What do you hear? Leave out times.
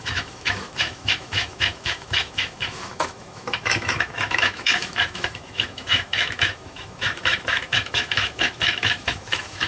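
Hand screwdriver driving countersunk screws through a wooden block into an aluminium frame nut: runs of quick clicks and scraping as the driver is turned in short strokes.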